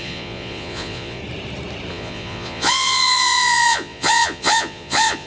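A horn sounds one long blast of about a second, then four short blasts in quick succession.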